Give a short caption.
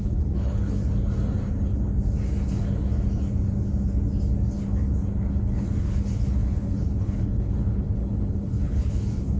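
Container ship's engine machinery running.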